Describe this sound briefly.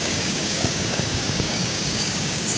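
Steady, even hiss of background noise, with no clear single event standing out.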